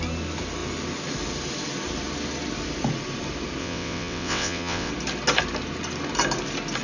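Crab and pork pieces sizzling in a frying pan, a steady hiss. From about halfway through, a utensil clicks and scrapes against the pan as the food is stirred.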